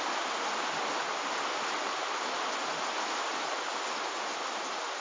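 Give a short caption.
Steady rain falling, a dense even hiss with scattered drop ticks. It eases off and grows slightly quieter over the stretch.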